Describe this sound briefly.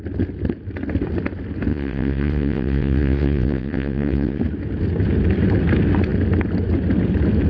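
Mountain bike rolling along a gravel dirt road, heard from a handlebar-mounted camera: a steady low rumble of tyres on gravel mixed with wind on the microphone, with small rattles and clicks from the bike.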